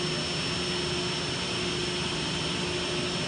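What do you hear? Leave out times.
SCM Sigma beam saw running without cutting.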